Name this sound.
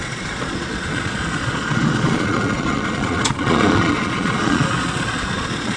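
model train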